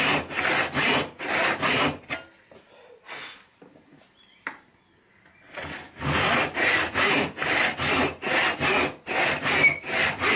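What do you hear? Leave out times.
Backsaw cutting across a small softwood block on a bench hook.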